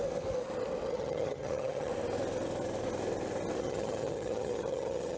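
Mini bike's small engine running at a steady throttle while riding, its pitch holding level, over a steady rushing noise.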